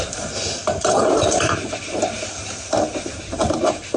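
Metal grips clinking and scraping against the brass compression nut and isolation valve of a toilet's braided flexi supply hose as the nut is gripped and tightened. There is a loud cluster of clinks a little over a second in and scattered single clicks after it.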